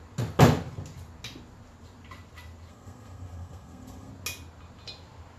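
A metal exhaust pipe assembly being handled on a workbench: one loud knock about half a second in, then a few light metallic clinks.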